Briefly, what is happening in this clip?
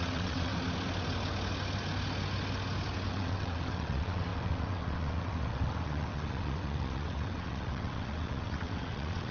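Land Rover Discovery 3's 2.7-litre V6 diesel (TDV6) engine idling steadily, with a low hum.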